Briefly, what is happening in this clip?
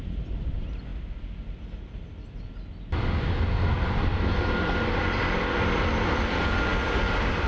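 Diesel train engines running with a steady drone.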